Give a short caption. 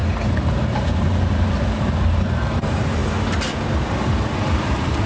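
Steady low engine rumble of road traffic, with a few short sharp clicks.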